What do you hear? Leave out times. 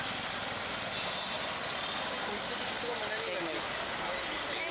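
Steady street traffic noise.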